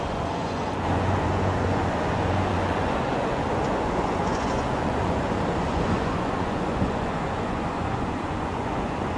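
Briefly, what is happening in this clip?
Boeing 737-800's CFM56-7B turbofan engines running loudly during the landing rollout, with steady whining tones over the noise.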